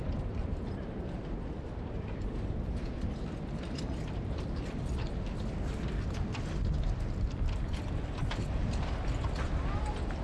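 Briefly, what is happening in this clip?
Cavalry horses' hooves clip-clopping now and then on a gravel parade ground as the mounted troopers' horses stand and shift, with voices in the background.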